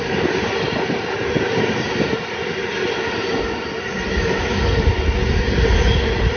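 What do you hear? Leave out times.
Stainless-steel passenger carriages of the Great Southern train running past close by, wheels rumbling and clattering over the rail joints with a steady wheel squeal over the top.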